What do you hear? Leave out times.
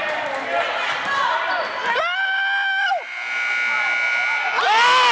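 Basketball dribbled on a gym's hardwood floor under spectators' shouting.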